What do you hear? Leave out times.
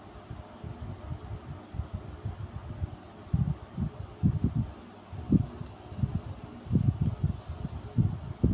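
A cat rummaging in bedding on a bed, searching for a hidden toy: irregular soft rustles and dull thumps of blanket and mattress, with a steady low hum behind.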